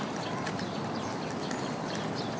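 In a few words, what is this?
birds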